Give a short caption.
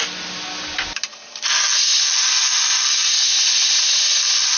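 A woodworking tool working pallet wood, making a steady hissing noise.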